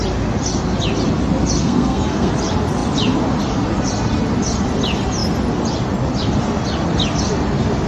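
Small birds chirping: short, falling high chirps, about two a second, over a steady background hum of open-air ambience.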